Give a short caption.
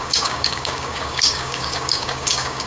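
Close-up sound of cooked octopus tentacle being chewed: a run of irregular, crisp clicks from the firm, crunchy flesh.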